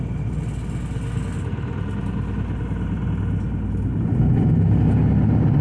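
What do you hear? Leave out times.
Engine and road noise of a city route bus heard from inside while driving.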